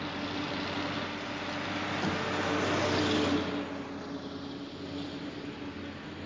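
A tanker truck passing along the road close by: its engine and tyre noise swells to a peak about three seconds in and then fades away. A sharp click comes just before the swell peaks.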